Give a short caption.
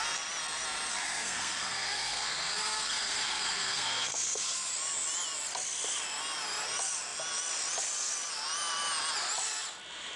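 Small electric motor and gears of a 1/24-scale Reely micro crawler RC car whining as it drives, the pitch rising and falling with the throttle, with a few clicks.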